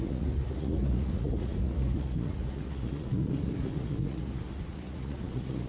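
Thunder rumbling and rolling without a break over steady rain, with crickets chirping in a high, pulsing trill.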